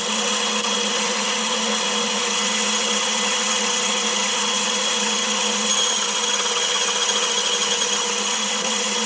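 Small belt sander running steadily, with a workpiece held against the moving belt: an even motor hum and hiss.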